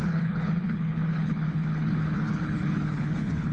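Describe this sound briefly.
Single-seater race car's engine running hard, heard on board at speed, its note rising and falling as the car accelerates and lifts through the corners, with wind rushing over the car.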